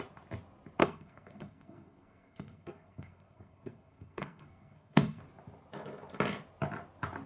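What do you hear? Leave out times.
K'nex plastic connectors and rods clicking and rattling as they are handled and snapped together, in irregular clicks with a few sharper snaps.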